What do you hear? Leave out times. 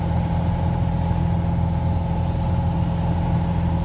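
Piper Arrow light aircraft's four-cylinder piston engine and propeller running at a steady cruise setting: a loud, even drone that holds its pitch without change.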